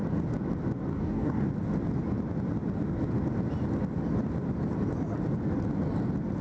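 Steady cabin noise of a Boeing 737-800 climbing out after takeoff, heard from inside the cabin at a window seat over the wing: the CFM56-7B engines and the rush of air as a deep, even rumble.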